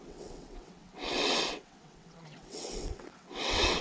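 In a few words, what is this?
breathing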